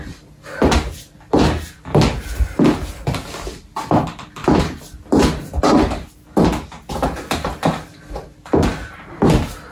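Stiletto heel footsteps on a bare wooden floor: about a dozen sharp clicks at walking pace, roughly one every two-thirds of a second, with a couple of short pauses.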